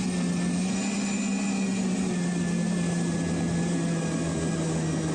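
Hamilton Beach countertop blender running steadily, churning a thick batter of oats, protein powder, milk and egg. Its motor hum sinks slowly in pitch as it runs.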